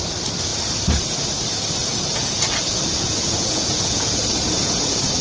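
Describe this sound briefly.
A handful of small sharp metal clicks and knocks from handling a Honda GX35 brush-cutter engine's parts and a screwdriver.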